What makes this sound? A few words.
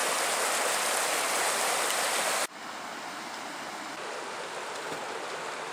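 river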